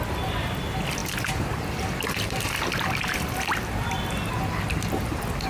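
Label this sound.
water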